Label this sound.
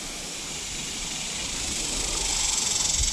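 cicada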